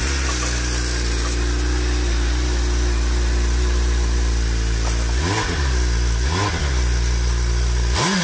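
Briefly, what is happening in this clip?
2021 Suzuki Hayabusa's 1340 cc inline-four on its stock silencer, starting up and running at a steady idle.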